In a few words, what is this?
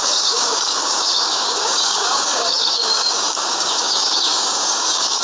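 songbird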